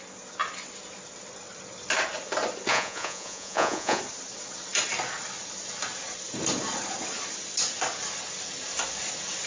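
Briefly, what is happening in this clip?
Butter sizzling in a small tadka pan over a gas flame, a steady hiss.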